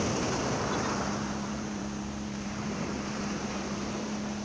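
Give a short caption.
Sea surf.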